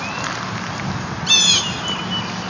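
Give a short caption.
A bird calling outdoors: three short calls.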